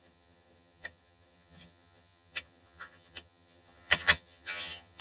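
Light clicks and taps of an ink pad and clear stamp being handled, then two sharp plastic clacks about four seconds in as the acrylic lid of a stamp positioner is swung shut, followed by a brief scuff and another click as the lid is pressed down onto the paper.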